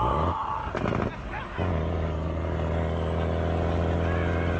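A truck engine running with a loud, steady drone, heard from inside the cab. It sets in about one and a half seconds in, after a few short knocks.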